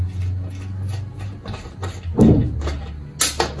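Steel hand tools and bolts clinking and knocking as they are handled on a metal workbench: light taps throughout, a heavier knock about halfway through and a sharp clink near the end, over a steady low hum.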